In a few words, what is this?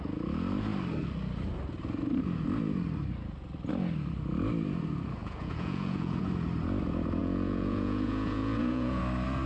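dirt bike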